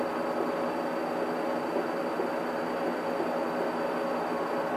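Steady room noise: an even hum and hiss with a faint high tone running through it, and no distinct events.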